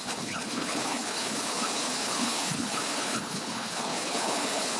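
Dog sled gliding over glacier snow: a steady rushing hiss from the runners on the snow and the air going past, with a few faint short high cries scattered through it.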